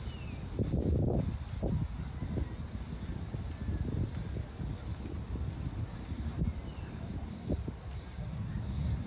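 Steady high-pitched insect chorus, with gusts of wind buffeting the microphone in low rumbles, strongest about a second in.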